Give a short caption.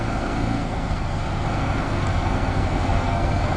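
Piper J-3 Cub's four-cylinder Continental engine and propeller running at low power while the plane taxis.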